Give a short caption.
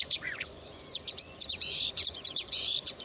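A lark singing.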